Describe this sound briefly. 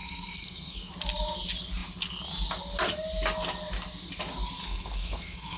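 Crickets chirping at uneven intervals along with other repeated short animal calls in the background.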